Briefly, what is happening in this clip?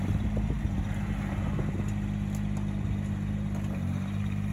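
Small Kubota diesel engine of a mini excavator running steadily under hydraulic load while the boom, arm and bucket are worked.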